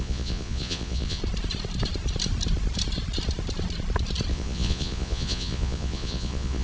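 Rear brake rod adjusting nut on a Honda CRF110's drum brake being spun loose by hand, clicking rapidly and steadily as its notches pass over the pivot pin, with sharper clicks about twice a second.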